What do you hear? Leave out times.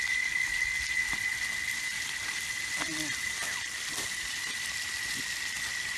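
Fish frying in oil in a frying pan over a wood fire, a steady sizzle, with a steady high-pitched whine held at one pitch throughout.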